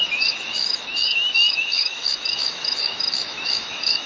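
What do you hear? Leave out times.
Summer-night chorus of crickets and other insects: an even, rhythmic pulsing chirp over a continuous high trill.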